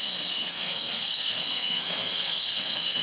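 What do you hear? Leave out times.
John Deere 3020 tractor pulling a John Deere 336 square baler, the machinery running steadily under a continuous high-pitched squeal.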